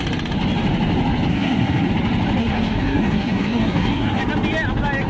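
An engine running steadily, with voices in the background.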